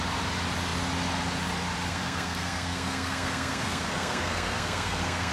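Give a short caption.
Steady low hum of a running motor, with road traffic noise.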